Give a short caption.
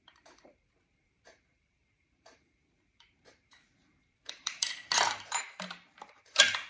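Scattered metal clicks and clunks of a distributor being handled and lowered into an engine block, its shaft and housing knocking against the block as it is seated, in short clusters with near-quiet gaps between.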